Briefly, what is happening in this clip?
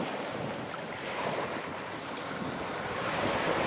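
Sea waves breaking on the shore.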